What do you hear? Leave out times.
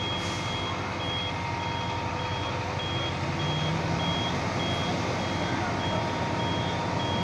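Fire engine's diesel engine running steadily, with a high-pitched warning beeper sounding over and over while its aerial ladder is raised.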